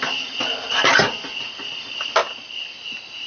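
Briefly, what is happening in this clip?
Night insects trilling in a steady, fast-pulsing, high-pitched drone. Several sharp knocks and clunks break in over it.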